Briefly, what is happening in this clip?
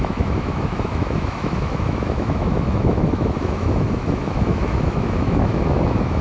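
Wind buffeting the microphone, a steady low rumble that flutters constantly, over the wash of breaking sea waves.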